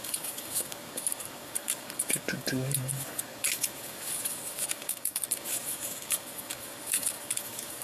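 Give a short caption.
Plastic parts and joints of a Transformers Generations Megatron action figure clicking and rubbing as it is transformed by hand from tank mode back to robot mode, in many irregular sharp clicks.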